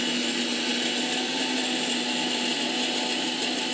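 Electric mixer grinder (mixie) running steadily at full speed, grinding coconut chutney with a little water in its jar: a loud, even motor whir with a steady low hum.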